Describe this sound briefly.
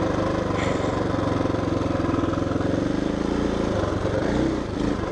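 KTM 640 LC4 single-cylinder four-stroke dirt bike engine running under throttle as the bike slides across wet grass and mud.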